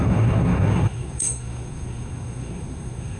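A soft rustle for about a second, then a single sharp snip of a nail clipper.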